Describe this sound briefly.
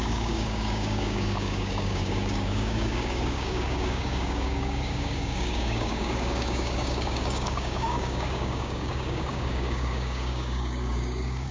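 Komatsu bulldozer's diesel engine running steadily under work, its pitch wavering a little.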